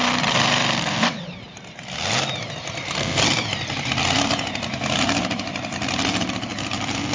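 Supercharged engine of a modified pickup pulling truck running and being revved in bursts as it rolls past. It drops off sharply about a second in, then is blipped up again several times.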